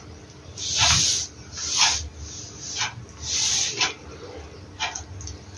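African grey parrot making a few short, faint, hissing and scratchy noises about a second apart, with small clicks between them.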